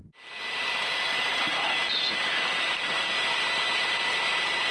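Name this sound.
airplane engine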